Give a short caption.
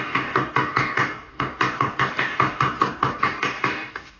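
A cleaver chopping repeatedly on a wooden cutting board, mincing soft food.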